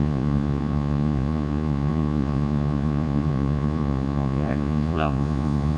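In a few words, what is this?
background noise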